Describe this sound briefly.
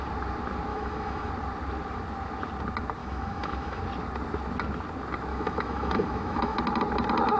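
Wind rushing past a hang glider in flight and buffeting the mounted camera's microphone. There is a steady low rumble with a faint steady tone and scattered light ticks.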